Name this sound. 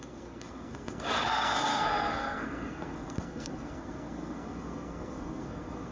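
breath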